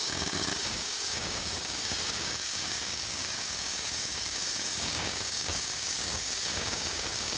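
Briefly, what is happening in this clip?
Handheld CUT50DP plasma cutter torch arc hissing steadily as it cuts through metal.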